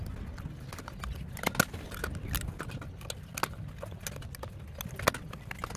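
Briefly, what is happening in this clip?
Irregular clicks and knocks from a rigid orange plastic cover on a BYD Atto 3 blade battery pack being prised loose and shifted by gloved hands.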